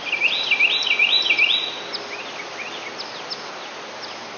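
Small birds singing faintly: a run of four quick rising whistled notes in the first two seconds, then scattered short falling chirps, over a faint steady hiss.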